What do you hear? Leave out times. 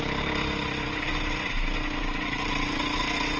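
Enduro motorcycle engine under way on a gravel track, heard from the rider's helmet camera. The engine note rises and falls in pitch several times with throttle and gear changes, over a steady rushing noise.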